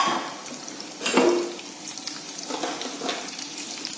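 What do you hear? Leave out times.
Green chillies, ginger and cumin seeds frying in hot oil in a kadai.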